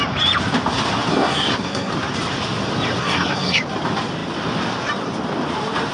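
Broiler chickens squawking and clucking in short falling calls, many birds at once, over a constant rushing noise as they are handled and slid down a metal chute.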